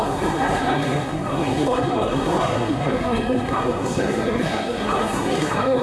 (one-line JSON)
{"title": "Church at Kotor, Czarnogóra - (220) BI Tourists inside church", "date": "2017-07-16 15:18:00", "description": "Binaural recording of tourist visiting church.\nSony PCM-D100, Soundman OKM", "latitude": "42.43", "longitude": "18.77", "altitude": "9", "timezone": "Europe/Podgorica"}